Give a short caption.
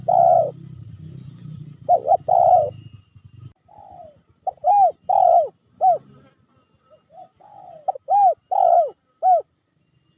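Spotted dove cooing: about ten phrases of two to four arched coos each, with short pauses between phrases. This is the call used as a lure for spotted doves.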